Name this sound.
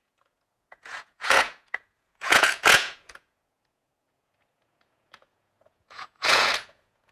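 cordless drill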